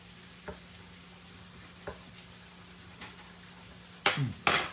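A faint steady sizzling hiss under a low hum, with a few light ticks. Near the end come two short, loud slurping sounds with a brief low 'mm' between them as the sauce is tasted off a spoon.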